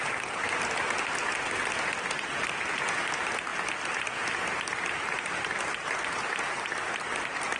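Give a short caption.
Audience applauding after a choir performance.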